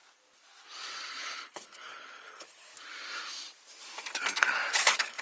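A person breathing hard close to the microphone, three breaths about a second apart, then a run of sharp clicks and knocks from handling gear.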